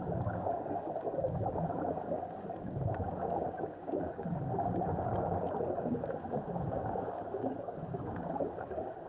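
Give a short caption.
Steady underwater bubbling and gurgling of air escaping from air-fed sea-walker helmets, heard muffled through an underwater camera housing.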